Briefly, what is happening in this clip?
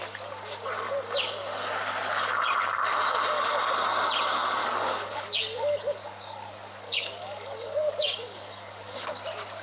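Wild birds calling.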